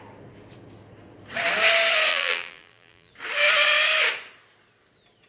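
Power drill run in two short bursts of about a second each, its motor pitch rising and falling with each burst. It is drilling mounting holes for an aluminium sliding glass door frame.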